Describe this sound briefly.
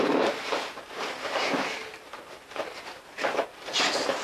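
Irregular scuffling and rustling as a toddler wrestles and rolls on an inflatable snowman on carpet, in short uneven bursts.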